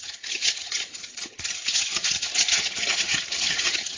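Shiny foil trading-card booster pack wrapper crinkling and crackling in the hands as it is torn open, a dense run of sharp crackles.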